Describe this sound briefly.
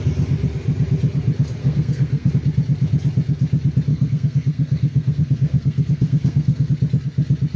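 Small offroad go-kart engine idling steadily with a fast, even pulse.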